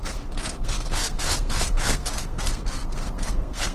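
Tint brush swept back and forth over hair laid on aluminium foil, painting on lightener in quick scratchy strokes, about five a second.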